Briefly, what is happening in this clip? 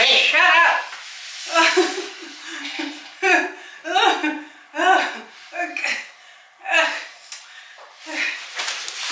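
A man's and a woman's voices in short, broken bursts while they play-wrestle: laughter, chuckles and strained effort sounds, with hardly any clear words.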